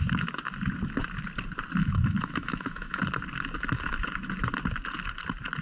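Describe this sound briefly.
Muffled underwater noise picked up by a submerged camera.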